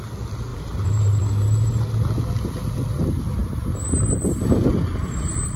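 Fire truck's diesel engine running as the aerial ladder truck pulls away, a steady low drone that grows louder about a second in as it accelerates.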